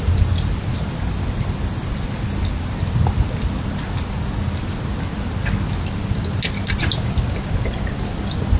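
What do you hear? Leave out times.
A red fox eating from a bowl.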